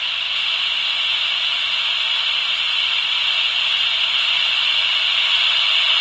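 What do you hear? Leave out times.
A cheap walkie-talkie's super-regenerative receiver hissing steadily through its small speaker, with no speech coming through.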